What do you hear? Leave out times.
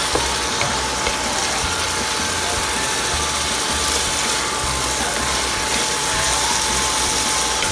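Vegan meat chunks in tomato and soy sauce sizzling and simmering in a square Copper Chef pan.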